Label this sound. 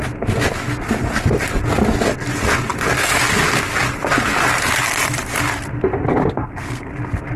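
bubble wrap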